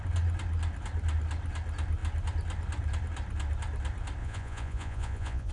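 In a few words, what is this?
aircraft engine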